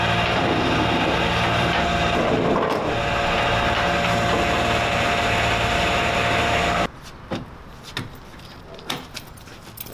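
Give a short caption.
Flatbed tow truck running loud and steady with a constant whine, as its tilted bed lets a car down to the ground.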